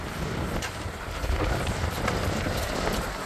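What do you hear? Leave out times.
Lorries and cars driving past close by one after another, engines and tyres rising and fading with each pass.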